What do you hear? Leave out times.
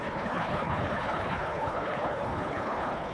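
Freight wagons carrying shipping containers and tank containers rolling past on the track, a loud steady noise of wheels on the rails with no break.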